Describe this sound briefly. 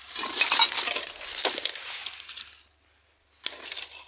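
Dry grass and twigs rustling and crackling as a hand rummages through dump debris.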